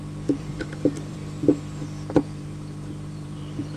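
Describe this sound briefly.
Fixed-blade bushcraft knife carving a notch into a green wooden stick: short, irregular cuts and scrapes of the blade in the wood, some sharper than others, over a steady low hum.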